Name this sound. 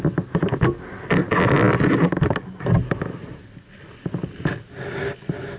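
camera handling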